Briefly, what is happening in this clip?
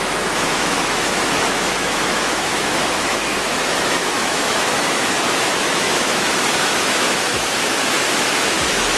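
Whitewater rapids of the Humla Karnali River rushing over rocks, heard from the bridge just above.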